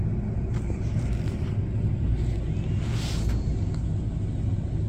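Cat gnawing on a stick: a few faint crunches and a short scratchy burst about three seconds in, over a steady low rumble.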